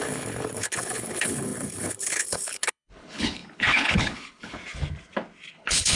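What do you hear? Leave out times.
A cloth rubbed back and forth over a carbon-fibre tube.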